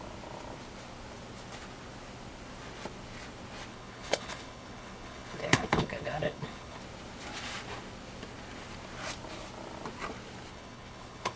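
Paper and a cardstock file folder being handled on a craft table: scattered sharp taps and rustles, the loudest about five and a half seconds in, over a steady faint hum.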